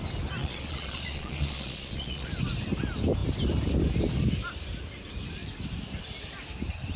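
Outdoor background noise with a low rumble that swells and fades, loudest around three to four and a half seconds in, with a few short bird chirps.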